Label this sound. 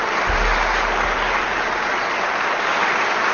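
audience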